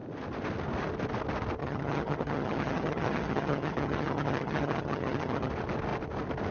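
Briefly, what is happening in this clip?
Aluminum motorboat running at speed on a river, its motor and the rush of wind on the microphone making a steady roar.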